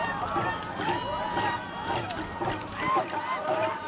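Many voices calling out and chanting over one another, with scattered sharp knocks among them.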